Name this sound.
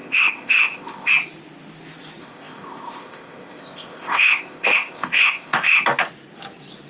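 animal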